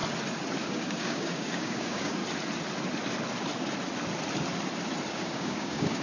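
Fast river rapids rushing over rocks, a steady whitewater rush close by.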